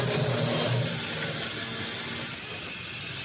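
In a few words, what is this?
trowel scraping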